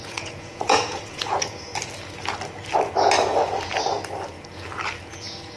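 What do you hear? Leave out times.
Metal spoon stirring thick vegetable fritter batter in a glass bowl, clinking sharply against the glass every so often, with softer wet stirring sounds in between.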